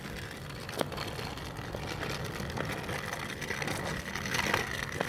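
Small plastic wheels of a child's three-wheeled kick scooter rolling over asphalt: a steady low rumble, with a couple of faint clicks.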